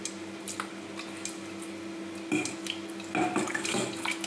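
Pieces of raw hake dropped by hand into a pot of fish broth: soft splashes and drips, with a few sharper clicks about two and a half and three and a half seconds in. A steady low hum runs underneath.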